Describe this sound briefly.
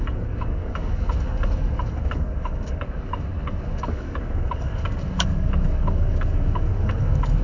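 Volvo FH 460 truck driving slowly, heard from inside the cab: steady low diesel engine and tyre noise with scattered sharp clicks and rattles.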